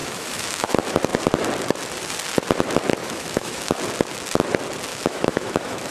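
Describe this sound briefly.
Four Nico Time Rain firework cakes going off.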